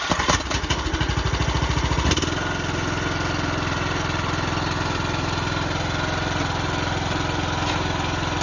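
Troy-Bilt riding lawn mower's engine starting: it catches right at the start, runs louder for about two and a half seconds, then settles into a steady idle.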